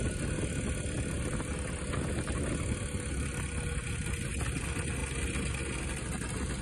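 Kawasaki 440 two-stroke engine on an ultralight aircraft running steadily, driving its propeller.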